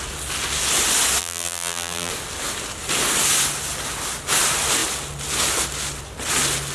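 Black plastic bin bag crinkling and rustling in repeated handfuls as a wet tent is stuffed into it.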